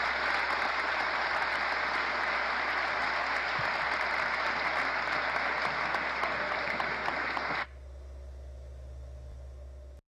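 Audience applauding steadily for about eight seconds, then cut off abruptly. A low hum continues for about two seconds before the sound stops.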